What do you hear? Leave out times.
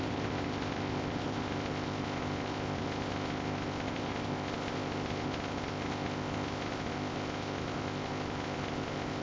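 Loud, steady engine drone with a constant hum that does not change in pitch or level.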